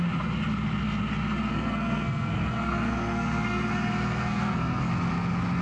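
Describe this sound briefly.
BMW E36 M3 straight-six race engine running hard under racing load, heard from inside the stripped cabin.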